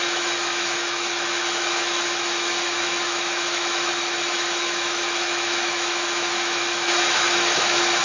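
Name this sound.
drill press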